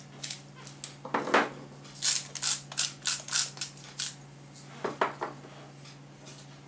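Pepper mill being twisted over a bowl, grinding pepper in a quick run of short crunching clicks that thicken about midway, then stop.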